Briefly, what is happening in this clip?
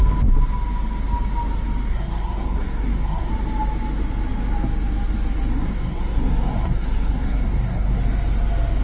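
Steady low rumble of a 2024 Hyundai Kona N Line's cabin on the move, with a faint whine slowly falling in pitch.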